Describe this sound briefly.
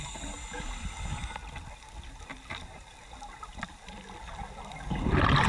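A scuba diver breathing through a regulator underwater.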